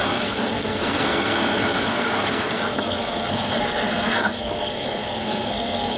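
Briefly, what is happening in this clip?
Myford ML7 lathe running at about 450 rpm while a twist drill in the tailstock bores into a hard steel bar. It makes a steady machine hum with a constant high whine, and the sound shifts abruptly a few times.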